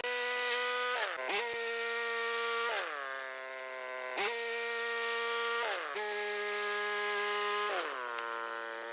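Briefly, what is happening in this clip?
Portable bandsaw sawmill's gasoline engine running hard while the band blade cuts lumber.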